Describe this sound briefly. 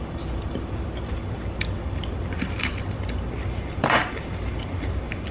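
Close-miked sounds of a person eating a chicken wing off the bone.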